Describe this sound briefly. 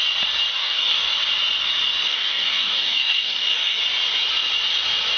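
Sound-fitted 00 gauge model diesel locomotive's sound decoder running at idle through its small speaker: a steady engine hum with a high, unchanging whine.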